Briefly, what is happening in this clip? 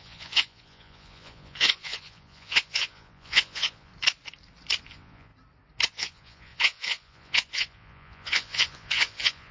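Vintage Shear Magic three-blade grass and weed shears snipping grass, each squeeze of the handle closing the blades with a sharp click.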